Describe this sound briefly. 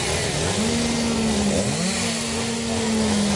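Gas chainsaws carving wood, their engines revving up and dropping back again and again, with one saw holding a steady high rev for stretches.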